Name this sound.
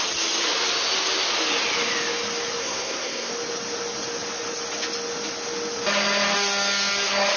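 table saw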